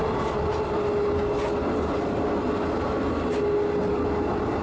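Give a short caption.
Inside a moving Czech Railways class 814.2 RegioNova two-car diesel railcar: the steady running noise of its diesel engine and wheels on the rails, with a constant hum tone and occasional light clicks.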